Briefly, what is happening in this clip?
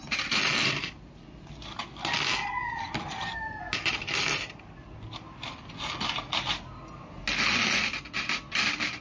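Small metal tari (cockfighting gaff blades) clinking against each other and against a glass tabletop as they are picked out of a tin and laid down by hand, in many short, irregular clinks.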